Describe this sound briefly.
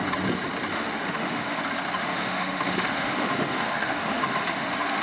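Kubota DC70 Plus rice combine harvester running while it cuts and threshes a rice crop.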